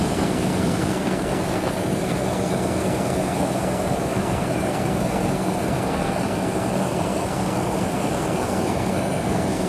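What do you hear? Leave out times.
A steady engine drone that runs on evenly.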